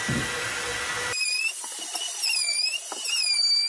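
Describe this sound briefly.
Cordless quarter-inch router running and cutting into the wall's panel framing, its whine dipping in pitch and recovering again and again as the bit takes load. Spells of this alternate with a lower, steadier whine.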